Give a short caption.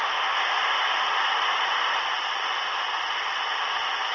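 FM ham radio receiver hissing steadily with the squelch open on the ISS repeater downlink.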